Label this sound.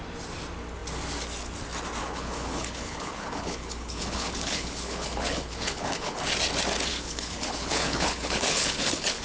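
freezer frost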